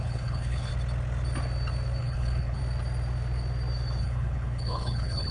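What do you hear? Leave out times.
Hitachi compact crawler excavator's diesel engine running steadily as it digs soil.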